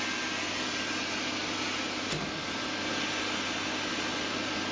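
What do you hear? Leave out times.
TEP70BS diesel locomotive standing and idling close by: its 16-cylinder diesel engine makes a steady hum with a thin, steady high whine.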